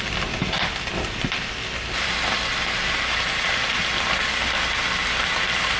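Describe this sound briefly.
Beef cubes sizzling in a nonstick frying pan, with a spatula scraping and knocking against the pan as they are stirred.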